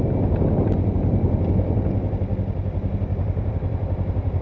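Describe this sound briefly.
Sport motorcycle engine heard from the rider's helmet camera, pulling at low revs with wind noise.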